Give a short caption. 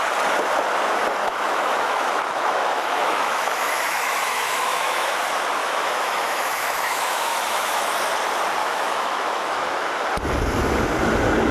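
Street noise of articulated electric trams running along city tramlines, a steady rolling hiss and rumble from wheels on rail and passing traffic.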